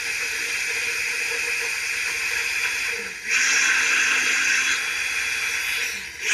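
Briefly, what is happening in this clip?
Ninja countertop blender running at high speed, blending a blueberry, banana and milk smoothie.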